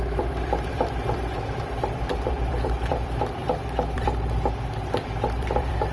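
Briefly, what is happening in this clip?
Spoon clicking and scraping against a mixing bowl as runny pancake batter is stirred.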